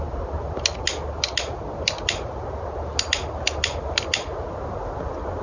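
A lighter clicked again and again while lighting a tobacco pipe: six quick double clicks, press and release, over about three and a half seconds.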